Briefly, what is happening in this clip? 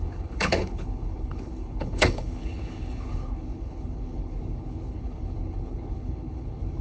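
Steady low drone of a towboat's diesel engines heard from the pilothouse.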